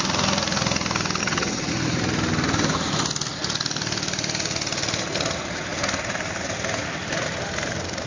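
Go-kart engine running close by as the kart passes, then fading as it pulls away.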